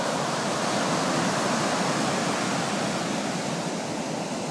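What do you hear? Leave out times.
Surf breaking and washing up a sandy beach.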